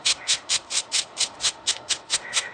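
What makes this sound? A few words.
wire brush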